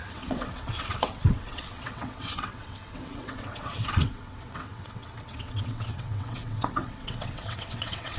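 Chicken and tomato-chilli-ginger paste frying at a soft sizzle in a metal pot while the masala is browned (bhuna). A spoon stirs and scrapes through it, with scattered clicks and knocks against the pot.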